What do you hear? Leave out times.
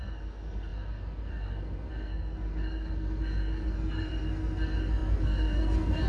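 Union Pacific freight train approaching at speed, the rumble of its diesel locomotives growing steadily louder.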